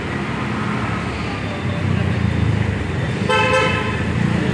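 Road traffic running steadily, with a vehicle horn tooting once, briefly, about three and a half seconds in.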